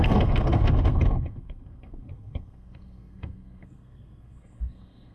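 Gondola cabin's rollers running through a cable car tower's sheave assembly: a loud, rapid clicking rattle over a rumble that dies away about one and a half seconds in, leaving a few scattered clicks and a low thump near the end as the cabin rides on along the rope.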